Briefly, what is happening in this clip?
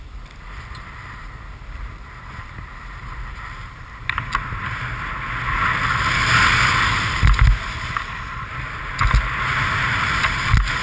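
Snowboard sliding and carving down a snowy slope.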